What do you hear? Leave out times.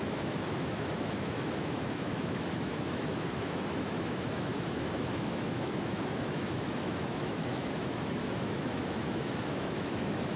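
Whitewater river rapids rushing, a loud, steady wash of churning water.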